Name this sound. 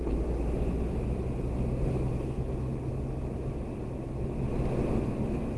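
car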